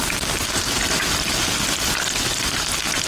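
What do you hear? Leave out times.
Corn-starch-coated potato cheese sticks shallow-frying in oil in a pan: a steady sizzling hiss with scattered crackles and pops.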